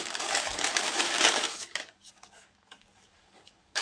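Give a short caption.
Tissue paper crinkling and rustling as it is unfolded and pulled from around a pair of sneakers in a shoebox, in several long stretches with short pauses between.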